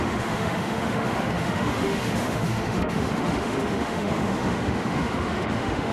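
Seibu 20000 series electric commuter train running past close by, a steady noise of its wheels on the rails.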